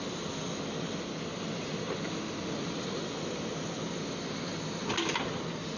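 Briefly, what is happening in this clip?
Backhoe loader's diesel engine running steadily under load while the bucket digs, with occasional sharp clanks.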